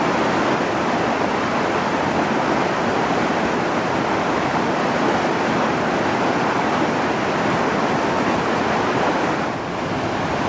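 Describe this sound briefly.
Muddy flash-flood torrent rushing down a normally dry rocky stream bed.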